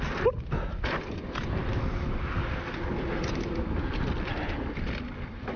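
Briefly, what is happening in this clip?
Scott Ransom mountain bike riding fast down a hard-packed dirt trail: a steady rumble of wind on the microphone and tyre noise, with frequent rattles and knocks from the bike over bumps.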